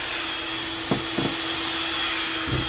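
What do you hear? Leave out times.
Sunbeam electric hand mixer running at a steady speed with a constant motor whine, its beaters churning eggs and sugar in a glass bowl.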